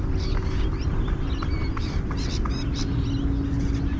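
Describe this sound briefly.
Scattered short bird chirps and calls over a steady low rumble, with a faint steady hum in parts.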